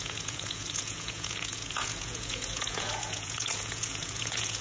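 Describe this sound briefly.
Small whole fish frying in oil in a pan, a steady sizzle with frequent sharp pops and spits of oil.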